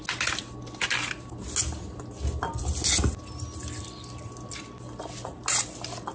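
Food-preparation sounds at a stainless steel mixing bowl: a quick run of taps and clicks as a seasoning shaker is shaken over the bowl, then softer handling and a spoon clinking against the metal as the salad is stirred.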